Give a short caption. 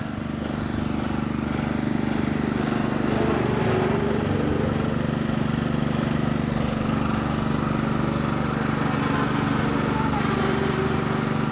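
An engine running steadily at a constant pitch.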